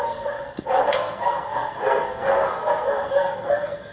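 A dog whining in long, wavering cries that fade near the end, with a sharp click about a second in.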